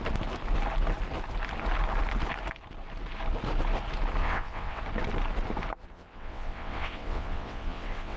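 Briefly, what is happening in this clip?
Mountain bike rolling over a rough dirt trail: continuous rattling tyre-and-trail rumble with wind buffeting on a handlebar-mounted camera.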